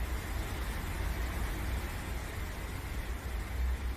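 Steady background noise with a low rumble under it.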